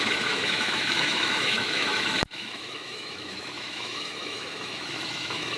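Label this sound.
running water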